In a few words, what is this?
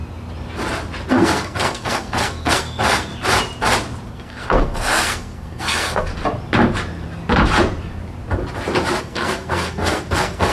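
power drill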